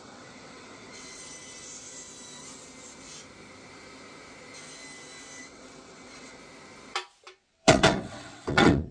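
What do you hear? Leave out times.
Wooden boards handled and set down on a table saw top.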